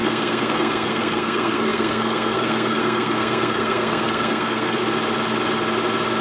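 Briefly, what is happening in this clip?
Super 8 film projector running, a steady motor whir with the fast even clatter of the film transport.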